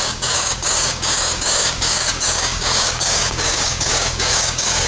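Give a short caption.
Aerosol can of 3M Hi-Strength 90 spray adhesive hissing as it lays a coat of glue on leather.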